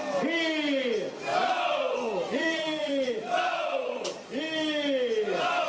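A crowd shouting a carnival cheer together, a run of loud unison calls about one a second, each rising then falling in pitch.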